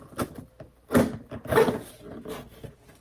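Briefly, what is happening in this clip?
A package being opened and handled by hand: a series of sharp knocks and clicks.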